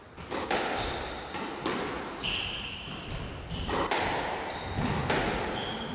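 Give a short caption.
Squash rally: the ball cracks off the rackets and smacks the front and side walls, each hit echoing in the enclosed court, with short shoe squeaks on the wooden floor between shots.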